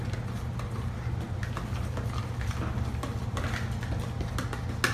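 Cake batter being stirred by hand in a plastic mixing bowl: scattered light clicks and taps of the spoon against the bowl, with one sharper knock about five seconds in, over a steady low hum.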